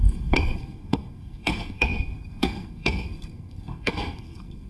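Coconuts being cracked open by striking them against a stone block: a series of about seven sharp knocks, irregularly spaced, some with a brief ring.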